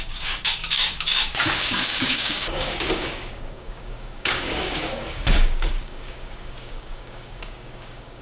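Water running briefly from a tap, a rushing hiss of about a second after a few handling clicks, then fading. About five and a half seconds in comes a single loud thump, followed by quieter handling noises.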